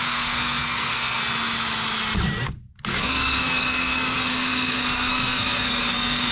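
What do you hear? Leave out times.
Power drill boring a hole through the side wall of a polyethylene water tub.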